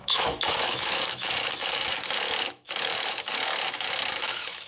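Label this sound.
impact wrench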